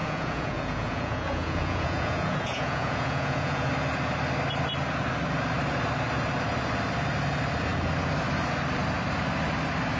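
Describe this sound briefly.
Diesel engines of a Massey Ferguson 7618 and a Claas Arion 540 tractor, one of them straight-piped, running loud and hard as they work in deep mud.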